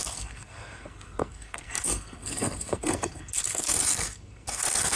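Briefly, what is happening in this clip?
Objects being handled: irregular clinks, knocks and crinkling or rustling noises.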